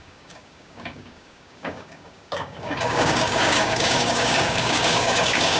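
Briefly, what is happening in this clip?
A few light clicks and knocks from handling a hobby rock tumbler's barrel.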